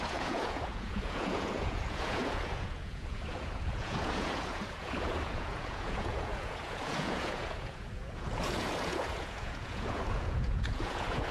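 Small waves lapping onto a sandy beach, washing in and out about once a second, with a low rumble of wind on the microphone.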